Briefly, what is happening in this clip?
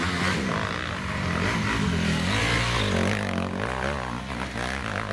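Enduro dirt-bike engines revving hard on a steep climb.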